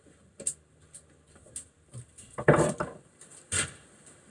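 Small metal clicks and clinks of pliers working a circlip off a handbrake caliper clamped in a vice, with two louder clunks a little past halfway, about a second apart.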